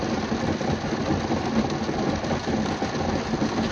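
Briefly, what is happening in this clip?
Rain hitting a car's roof and windows, heard from inside the car: a steady, dense patter of drops.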